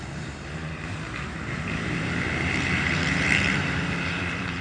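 Several motocross dirt bikes racing on the track, their engines running together and swelling to the loudest about three and a half seconds in, then fading toward the end.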